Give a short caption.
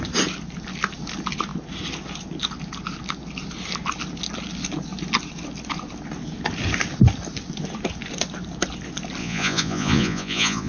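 Dogs, a Welsh corgi among them, biting and chewing pieces of peeled melon taken from a hand: many short irregular chewing clicks.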